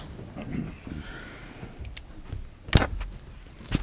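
A room of people settling into seats, with rustling and faint murmurs, then two sharp knocks, the first and louder about three seconds in and the second about a second later.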